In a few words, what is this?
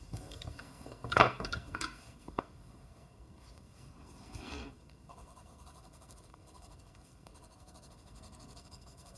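colored pencil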